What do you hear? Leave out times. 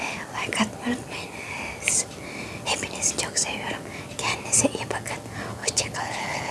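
A woman whispering close to the microphone, with crisp s-sounds.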